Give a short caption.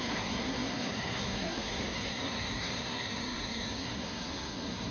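London Underground S7 stock train running into the platform and braking.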